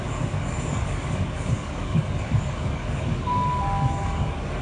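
British Rail Class 465 Networker electric train heard from inside the carriage while running along the line: a steady low rumble of wheels on rail. About three and a half seconds in, a brief high two-note tone sounds over it.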